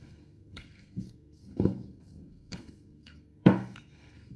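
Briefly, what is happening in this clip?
Rolling pin knocking and clattering on a wooden board while dough is rolled out thin.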